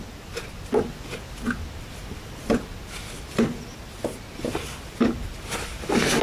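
Clothes being handled and tossed into a front-loading washing machine drum: faint soft fabric rustles and light thumps every second or so, with a longer, louder rustle near the end.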